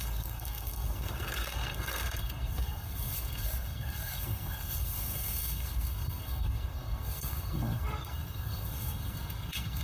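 Low, steady wind rumble on the microphone, with brief rustling about one and a half seconds in and a single sharp click near the end.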